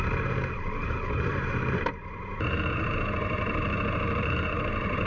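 Honda Africa Twin's parallel-twin engine running as the motorcycle rides along a rough farm track. The sound dips briefly about two seconds in, then carries on steadily.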